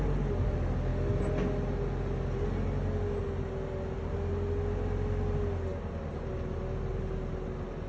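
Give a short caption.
Forklift engine running steadily under the lift work, with a whining tone that wavers in pitch as the hydraulics move the forks and load.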